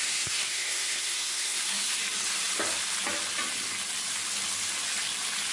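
Sliced onion, tomato, green chillies and garlic sizzling steadily in hot oil in a kadhai, with a couple of brief clicks about three seconds in.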